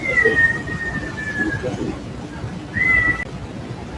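Two faint, high-pitched animal cries in the background. The first is long and falls slowly in pitch; the second is short and comes about three seconds in.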